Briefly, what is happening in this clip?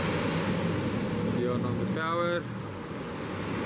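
Surf breaking and wind buffeting the microphone, with the twin outboard motors of a ski boat running under throttle as it powers out through the waves; one motor is, by the onlooker's ear, not sounding nice.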